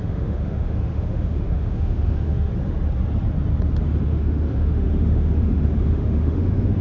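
Steady road noise heard inside a car cabin at highway speed on a wet road: a low rumble of tyres and engine with a hum underneath.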